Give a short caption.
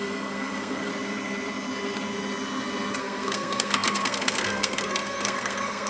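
Endever Sigma 95 slow auger juicer's motor running steadily with a whine as the auger crushes pomegranate.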